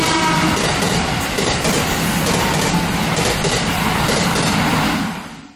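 Bullet train passing: a steady rumble with wheels clicking over rail joints, a short pitched horn-like tone at the start, then fading away shortly before the end.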